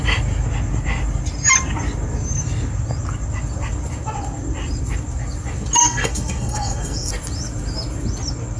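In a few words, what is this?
dog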